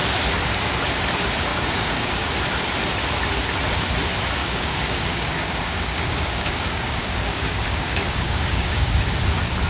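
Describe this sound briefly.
Steady rain pouring onto wet pavement, with a few sharp drop ticks close by. It eases slightly as it goes on.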